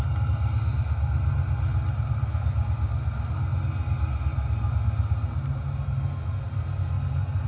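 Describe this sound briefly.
HO scale BC Rail diesel locomotives rolling past with a train, giving a steady low rumble.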